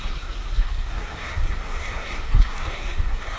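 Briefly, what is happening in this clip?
Shallow seawater splashing and lapping close to the microphone, with wind rumbling on the microphone throughout.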